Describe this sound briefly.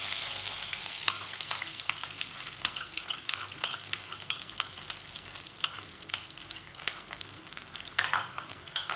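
Onion paste dropped into hot mustard oil in a frying pan.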